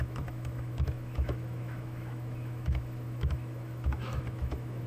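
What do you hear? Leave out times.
Typing on a computer keyboard: irregular runs of keystrokes with a few short pauses, over a steady low hum.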